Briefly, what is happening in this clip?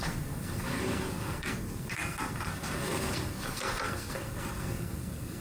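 Nested white plastic 5-gallon buckets knocking and scraping as they are gripped and lifted.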